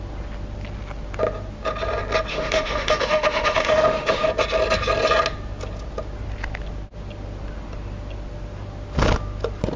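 Masked lovebird at close range making a fast scratchy rasp that lasts about four seconds, with a steady pitch running through it. Two sharp taps follow a little less than a second apart.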